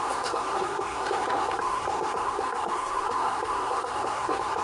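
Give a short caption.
Broth simmering in a wide paella pan.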